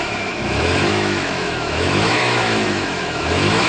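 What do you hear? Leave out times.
Honda Varadero 125's V-twin engine idling.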